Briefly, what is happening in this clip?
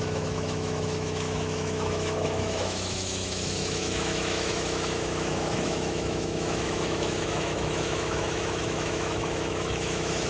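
Water gushing from a hose into a concrete garden pond as it is refilled, with a steady mechanical hum underneath.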